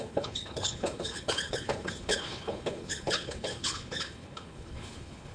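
Dry-erase marker writing on a whiteboard: a quick run of short squeaks and taps that stops about three and a half seconds in.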